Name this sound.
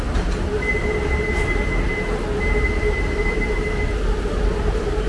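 machinery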